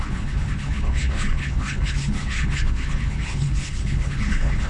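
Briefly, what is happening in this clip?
Chalk pastel worked over a canvas: a run of faint, quick scratchy strokes, over a steady low hum.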